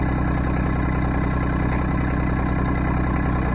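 RK25 compact tractor engine idling steadily, an even, unchanging running sound.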